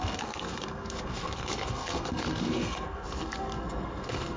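Foil trading-card packs (2021 Panini Prizm basketball) handled and shuffled by hand, crinkling with many small scattered clicks. There is a duller bump about halfway through and a sharper click near the end.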